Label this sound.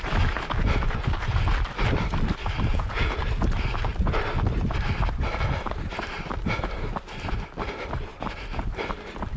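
footsteps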